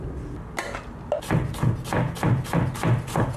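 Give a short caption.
Kitchen knife chopping vegetables on a wooden cutting board.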